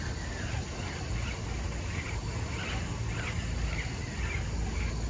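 Baitcasting reel being cranked, winding in line on a lure retrieve, under a steady low rumble. Faint chirps recur about twice a second.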